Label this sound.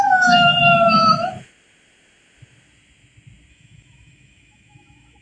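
woman's voice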